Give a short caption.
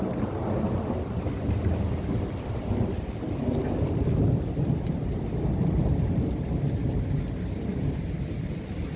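A long roll of thunder during rain.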